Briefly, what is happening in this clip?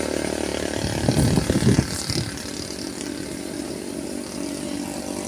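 A small engine running steadily.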